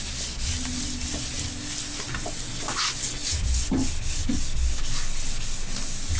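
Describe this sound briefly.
A cloth eraser rubbing fluorescent marker off a glass lightboard: a continuous rubbing swish that swells and eases with each wiping stroke, with a few brief sharp squeaks or clicks.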